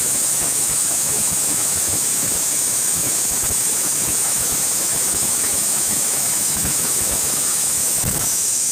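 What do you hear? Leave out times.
Jigsaw with a fine-toothed bimetal blade cutting 6 mm steel plate.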